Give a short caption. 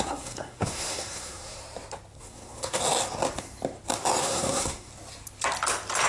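Swiss Army knife blade cutting through packing tape on a cardboard shipping box, with irregular scraping, rustling and sharp clicks of the tape and cardboard as the flaps are worked open.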